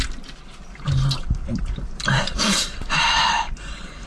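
Several loud, sharp breaths drawn in and blown out through the mouth, a person cooling a mouth burning from extremely hot chilli chicken wings. Before them, soft clicks of chewing and handling food.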